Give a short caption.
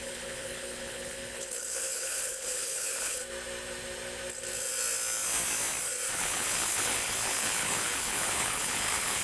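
Motor-driven abrasive grinding wheel running with a steady hum while a steel tari blade is pressed against its edge to grind it to shape.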